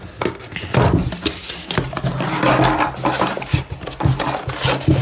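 Cardboard packaging being handled and opened by hand: irregular knocks, taps and rustling scrapes of card and paper flaps. The loudest knock comes about half a second in.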